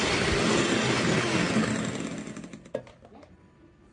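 Electric hand mixer running at high speed with its beaters in stiff whipped cream, a steady whir that fades away under three seconds in, followed by a single faint click.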